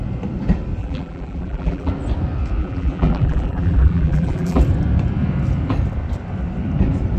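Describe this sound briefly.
Steam-hauled passenger coaches rolling slowly past, a low rumble with the wheels clicking over the rail joints now and then.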